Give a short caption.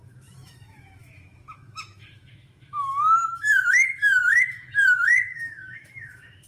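Laughingthrush singing.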